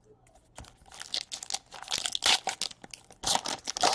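A baseball card pack's foil wrapper being torn open and crinkled by hand, in two spells of sharp crackling.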